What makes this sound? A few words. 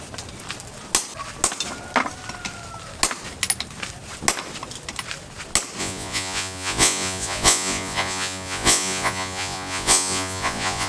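hammer forging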